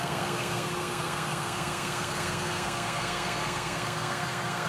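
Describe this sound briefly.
Claas Jaguar 970 forage harvester with its MAN V8 engine running under load while chopping sorghum: a steady drone with a constant held tone.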